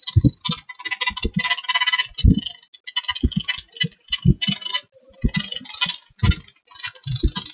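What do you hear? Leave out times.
Irregular clicking and light knocks, many in quick succession with uneven gaps.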